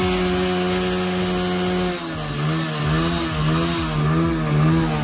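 Hero Honda Splendor's small single-cylinder four-stroke engine, running on a petrol-diesel mixture, revved and held high for about three seconds. It then takes a quick run of short throttle blips, about two a second, and drops back toward idle near the end.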